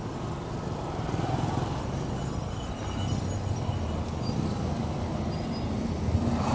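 Road traffic: motor vehicles running and passing in a steady low rumble that swells as they go by, loudest near the end.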